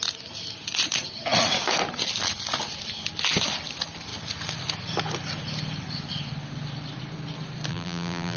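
Plastic parcel wrapping and packing tape being handled, crinkling and crackling in a few short bursts. A low steady hum comes in about halfway through.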